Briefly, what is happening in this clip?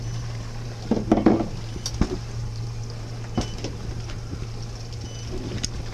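Aboard a small motorboat at sea.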